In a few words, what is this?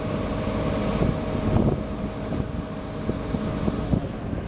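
combine engine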